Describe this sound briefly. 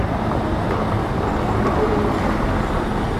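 Steady road traffic noise: a continuous low rumble and hiss of vehicles.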